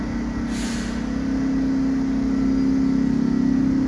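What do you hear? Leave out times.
Škoda class 162/362 electric locomotive humming steadily with several held tones from its traction motors.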